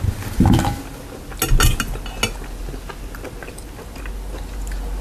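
A metal fork clinks and scrapes in a ceramic bowl of cooked mussels, a cluster of sharp clicks in the first couple of seconds. Then comes faint chewing and small ticks as bread is bitten and eaten.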